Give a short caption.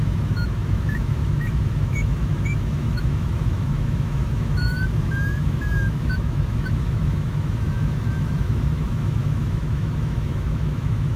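Steady rush of airflow inside the cockpit of a Sparrowhawk ultralight glider in flight.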